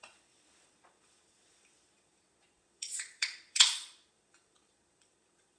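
Two light knocks near the start. About three seconds in, an aluminium drink can is cracked open: two quick cracks from the tab, then the loudest pop with a short fizzing hiss trailing off.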